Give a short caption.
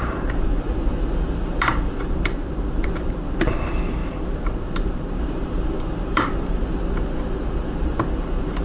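Sparse light clicks and faint scraping of a lock pick working the pin stack of a Tianda padlock held under tension by a tension wrench.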